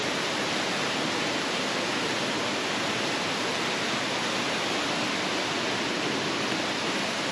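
Steady rush of falling water from a waterfall, an even unbroken noise at constant strength.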